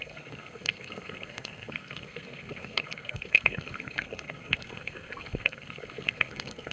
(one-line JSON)
{"title": "Eastman Hall, Ithaca, NY, USA - Stream droplets", "date": "2021-02-17 13:00:00", "description": "Flowing and dripping water caused by snow melt near Eastman Hall, footsteps in the snow and muffled voices can be heard\nRecorded with a hydrophone", "latitude": "42.42", "longitude": "-76.49", "altitude": "278", "timezone": "America/New_York"}